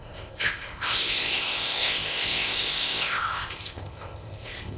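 Garden hose spraying water onto a small dog during its bath: a steady hiss of water that starts about a second in and lasts about three seconds before tapering off.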